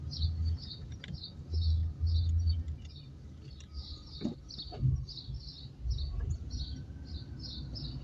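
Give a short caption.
Car driving slowly, heard from inside the cabin: a low engine and tyre rumble with a couple of light knocks.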